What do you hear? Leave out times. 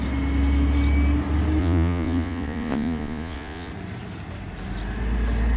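Diesel engine of a Condor garbage truck with an Amrep Octo automated side-loader body, revving up and dropping back a few times. Each time a whine climbs and falls with it, the engine driving the hydraulics for the arm and the moves between carts.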